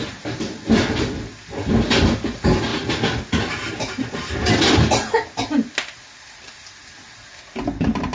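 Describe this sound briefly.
Kitchen cookware being handled: irregular knocks and clatters of pans and pan lids while a lid to fit the pan is sought.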